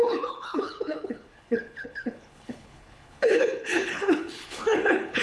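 Two men laughing hard. The laughter fades about one and a half seconds in and breaks out loudly again about three seconds in.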